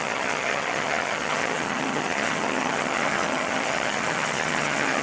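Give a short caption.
Toy model train running on its track: a steady rattling whir.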